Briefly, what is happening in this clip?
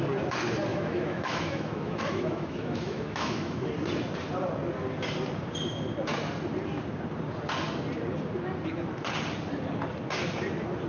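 Badminton rackets striking a shuttlecock in a doubles rally.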